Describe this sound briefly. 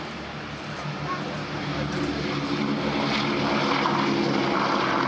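Four radial piston engines of a World War II four-engine bomber at takeoff power.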